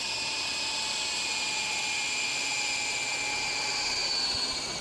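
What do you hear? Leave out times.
Electric motor and spinning rotors of a large 3-channel radio-controlled toy helicopter hovering: a steady high whine with several held tones that waver slightly.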